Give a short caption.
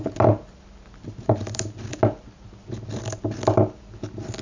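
Syrian hamster gnawing a piece of raw carrot right at the microphone.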